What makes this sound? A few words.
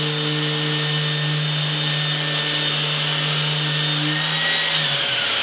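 power tool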